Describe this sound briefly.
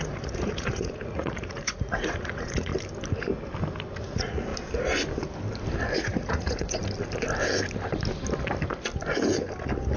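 Slurping and chewing of jajangmyeon (black bean sauce noodles) eaten with chopsticks: wet, sticky mouth sounds and quick smacks.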